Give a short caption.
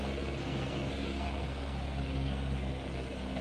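Diesel tractor engines pulling heavy loads of sugarcane, running steadily with the engine note shifting as the tractors pass.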